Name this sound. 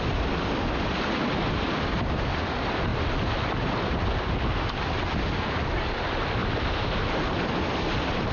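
river water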